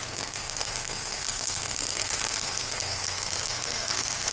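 Stick-welding arc burning a 6013 electrode at 130 amps, fed by a VEVOR MIG-130 3-in-1 welder in stick mode: a steady, even crackling that starts a moment in. The arc is holding consistently and laying a good bead.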